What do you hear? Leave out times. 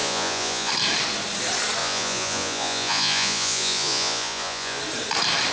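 Electric 1/12-scale RC racing cars running laps: a steady hiss of motors and tyres.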